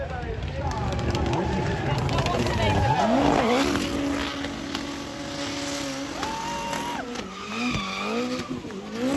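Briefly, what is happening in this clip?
Drift car engine revving hard while its tyres squeal and skid through a long smoky slide.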